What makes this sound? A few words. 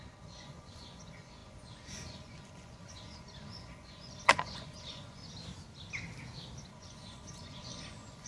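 birds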